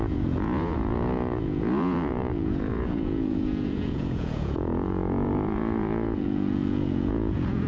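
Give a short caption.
2018 Yamaha YZ250F's 250 cc four-stroke single-cylinder engine being ridden hard, heard from onboard: its pitch climbs and drops again and again as the throttle is opened and shut, with a few deep dips and quick climbs back up.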